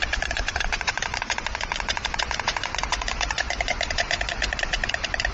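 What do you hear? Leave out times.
Stork clattering its bill: a rapid, even rattle of claps that runs on without a break.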